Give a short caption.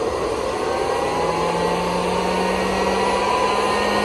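Heat gun and power inverter running under a load of about 100 amps.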